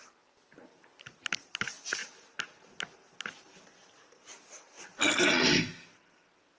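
Whiteboard being wiped with a duster: scattered light taps and knocks, then a louder rubbing stroke about four and a half seconds in.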